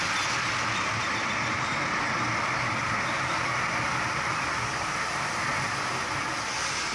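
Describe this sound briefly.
Vehicle travelling through city traffic.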